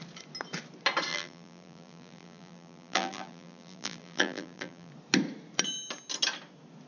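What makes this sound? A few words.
cutting torch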